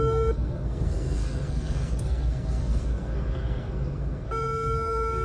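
Outgoing phone call ringing on speakerphone: a ringback tone of about one second, sounding once near the start and again about five seconds later, near the end, while the call waits to be answered. A steady low rumble of the car's running engine lies underneath.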